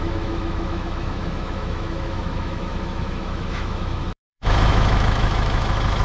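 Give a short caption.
Toyota MR2 Roadster's 1.8-litre VVT-i four-cylinder engine idling steadily.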